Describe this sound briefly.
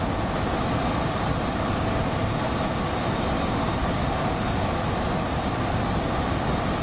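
Electric passenger train running steadily between stations, heard from inside the carriage: an even rumble of wheels on rails with a faint steady hum over it.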